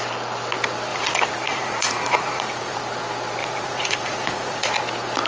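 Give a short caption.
A scattered, irregular run of short, sharp plastic clicks and snaps as a prying tool works along the edge of a BlackBerry 8300-series (Curve) housing, prising its clip tabs loose.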